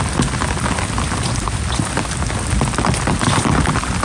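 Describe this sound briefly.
Steady rain falling on wet pavement, with many scattered sharp drop ticks.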